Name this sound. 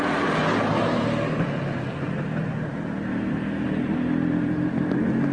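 bus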